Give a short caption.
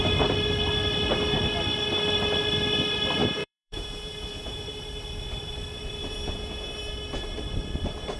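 Nilgiri Mountain Railway train running, with a long, steady, high-pitched tone held over the rumble of the wheels.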